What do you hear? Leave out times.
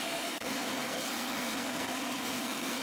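Table saw running and cutting narrow strips of wood fed through by hand. The sound of the cut changes several times as pieces go through the blade.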